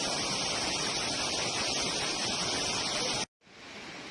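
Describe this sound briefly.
Fast floodwater rushing and churning through a street, a loud, steady rush of water.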